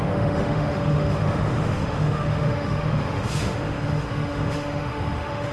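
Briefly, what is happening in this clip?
Inside a TVZ 71-931 Vityaz-M low-floor tram running between stops: steady rumble of wheels on the rails.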